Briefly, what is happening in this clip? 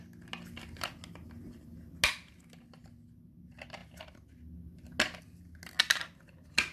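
Large plastic Mega Bloks building blocks clattering and clicking as they are handled and fitted together: irregular knocks and clicks.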